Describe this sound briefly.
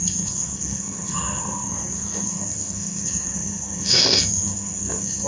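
Ballpoint pen writing on paper over a steady high-pitched background hiss.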